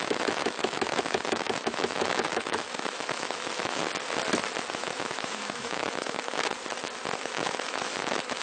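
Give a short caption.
A honeybee swarm crawling en masse over a cloth sheet up into a hive: a dense, steady crackling rustle of thousands of bees, with their buzzing.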